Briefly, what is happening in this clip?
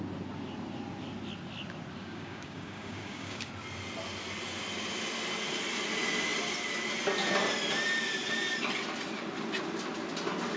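A metal spatula scraping and clinking against a stainless steel pan and the smoker's grill racks as smoked pork is lifted out: scattered sharp clinks over a steady hum.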